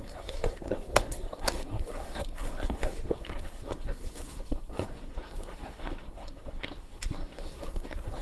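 Chewing and lip-smacking of people eating beef curry and rice by hand: a dense run of sharp mouth clicks.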